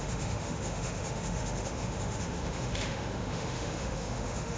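Prismacolor coloured pencil in pumpkin orange shading on paper: a soft, steady scratching made of many short back-and-forth strokes.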